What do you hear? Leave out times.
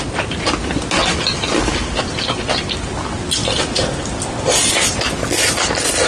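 Close-miked eating sounds: wet chewing and smacking of the mouth, with several short slurps.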